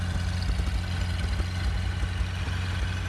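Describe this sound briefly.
Packard 356 cubic-inch nine-main-bearing flathead straight-eight engine on a run stand idling steadily, without a fan. The owner says the carburetor still needs more adjusting.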